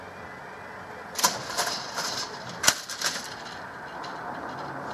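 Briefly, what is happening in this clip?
Level crossing barrier booms coming down and clattering into their rests.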